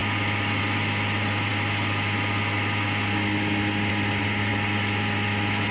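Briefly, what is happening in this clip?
Homemade tuna-can centrifuge filter for waste oil spinning at about 6500 rpm in a bucket, its drive running with a loud, steady hum and whine.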